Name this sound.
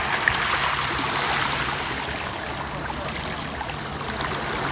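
waves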